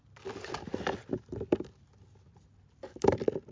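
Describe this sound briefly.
Potatoes being dug out of garden soil by hand: earth scraping and rustling in three bursts, with sharp knocks as potatoes drop into a plastic basin.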